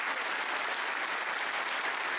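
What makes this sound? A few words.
applause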